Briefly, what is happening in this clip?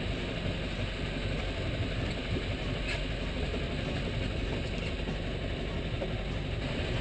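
A motorboat's engine idling steadily, under a wash of wind and sea noise.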